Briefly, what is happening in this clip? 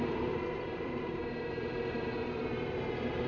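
Skid steer engine and hydraulics running steadily under load with a droning whine, heard from inside the cab, as the machine drives a hydraulic power rake through loose dirt.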